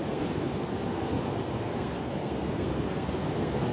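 Steady rushing noise of sea surf, mixed with wind.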